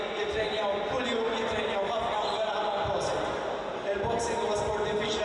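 A man announcing into a microphone over a public-address system.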